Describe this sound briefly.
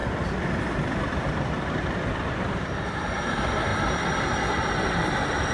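Steady hubbub of a busy model railway exhibition hall, with model trains running on the layouts and a thin steady high whine through most of it.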